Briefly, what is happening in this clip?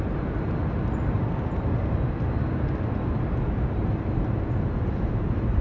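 Steady low outdoor background rumble with no distinct events.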